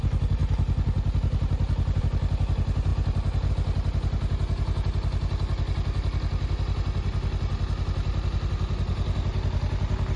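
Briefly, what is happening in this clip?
Honda Rebel 500's 471 cc parallel-twin engine idling steadily through an aftermarket muffler, with a low, even exhaust beat.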